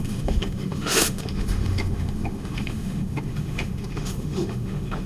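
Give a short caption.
Close-miked chewing of a mouthful of bacon cheeseburger.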